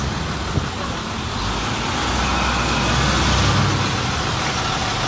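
School bus engine running as the bus drives up a residential street toward the listener, over general street traffic; the low engine rumble swells about two and a half to three and a half seconds in as it comes closer.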